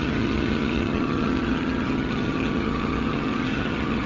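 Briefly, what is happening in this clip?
Honda CB300F Twister's single-cylinder engine held at high revs in sixth gear at about 160 km/h, a steady drone with wind rush over the microphone.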